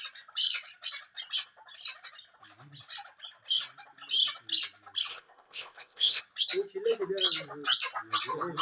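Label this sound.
partridge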